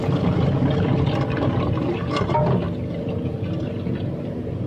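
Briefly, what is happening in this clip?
Hot cooking water poured from a pot through boiled sweetcorn kernels into a plastic colander in a stainless steel sink, splashing and draining away.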